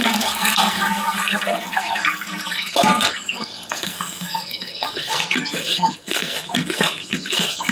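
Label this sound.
liquid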